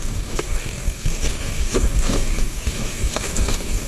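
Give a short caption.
Giant mountain bike ridden fast over roots and rocks: a steady low rumble with frequent clattering knocks as the bike bounces, and a higher hiss that comes and goes several times.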